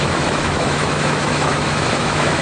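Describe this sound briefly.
Honda CTX700N motorcycle's parallel-twin cruising steadily at about 65 mph: a constant low engine hum under a continuous rush of wind and road noise.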